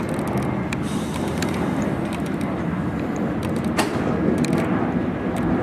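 R32 subway train approaching on a curved elevated track, a steady rumble of wheels on rail with scattered clicks and ticks.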